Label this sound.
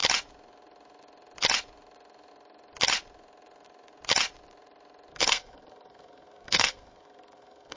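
camera shutter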